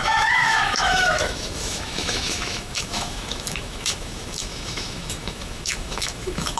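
Soft mouth sounds of someone chewing a mouthful of rice and curry eaten by hand, with scattered small clicks and smacks. A brief pitched call is heard in the first second and a half.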